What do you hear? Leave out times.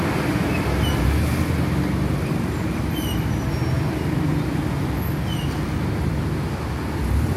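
Busy city street traffic: city buses and cars moving slowly close by, a steady low engine rumble under a hiss of traffic.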